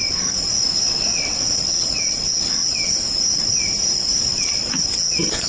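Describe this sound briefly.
Night chorus of insects, crickets among them.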